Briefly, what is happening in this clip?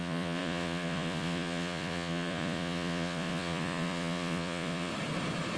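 A large modern combine harvester harvesting corn: the steady, loud running of its engine and threshing machinery.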